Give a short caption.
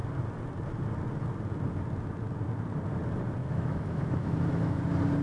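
Car engine heard from inside the cabin while lapping a race circuit, its pitch repeatedly climbing under acceleration and dropping again through shifts and corners, over steady road and tyre noise.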